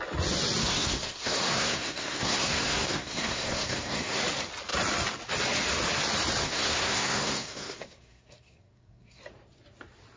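Packaging rustling and crinkling as it is handled in and around a cardboard box, stopping about seven and a half seconds in.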